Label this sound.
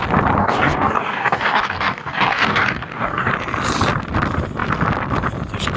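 wind noise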